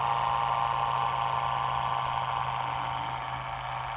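Homemade 3D-printed magnet-rotor pulse motor spinning steadily, its coil pulsed by a Hall-effect circuit: an even hum of several steady tones, fading slightly toward the end.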